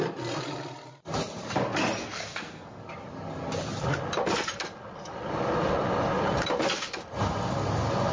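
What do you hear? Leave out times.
Steel stock being cut and handled in a metal workshop: scraping and rubbing of metal with repeated clanks and knocks, changing abruptly several times.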